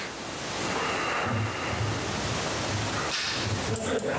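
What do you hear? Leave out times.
Steady hiss of microphone and room noise.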